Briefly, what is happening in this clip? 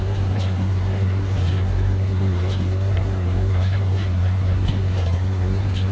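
Tractor engine running steadily under load as it drives a Massey Ferguson small square baler picking up hay, with repeated clacks and clatter from the baler's working parts.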